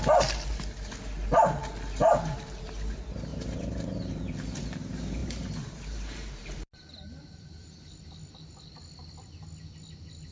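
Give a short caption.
A dog barking repeatedly in short runs of two or three barks.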